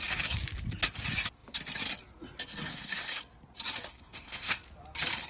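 Metal landscape rake dragged through loose crushed-stone MOT Type 1 sub-base, a gritty scrape of stones in repeated strokes about once a second.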